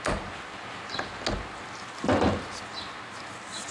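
Sharp clicks and knocks of metal engine parts handled in gloved hands: one loud knock just after the start, two lighter ones around one and a half seconds in, and the loudest short cluster a little past two seconds.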